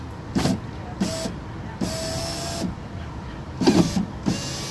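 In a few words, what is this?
power window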